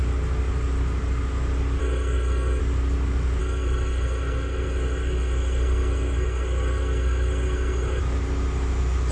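A Gamo Swarm Whisper .22 break-barrel air rifle fires a single sharp shot about nine seconds in. Before the shot there is a steady low background hum.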